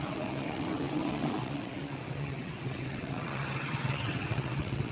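Street traffic: a motor vehicle's engine running steadily with a low drone over general road noise.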